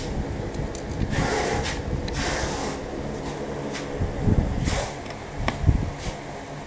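Hands handling the plastic back cover and metal frame of an office chair during assembly: rustling and scraping, with a few sharp clicks and knocks about four and a half to five and a half seconds in as a screw is fitted into the cover.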